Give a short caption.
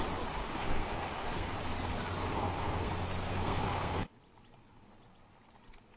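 Steady high-pitched insect chorus, likely crickets, over a faint rustle of grass and air.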